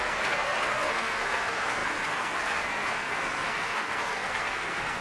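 Audience applauding, a steady sustained clapping from a large crowd.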